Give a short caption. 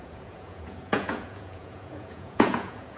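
A partly filled plastic water bottle being flipped and landing on a stone kitchen countertop.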